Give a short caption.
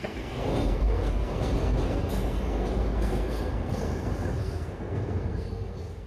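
Matangi electric multiple unit passing by, its wheels rumbling and clattering over the rails.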